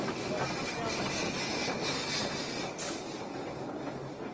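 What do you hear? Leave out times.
Jones and Laughlin steam switcher no. 58 and its narrow gauge train running past.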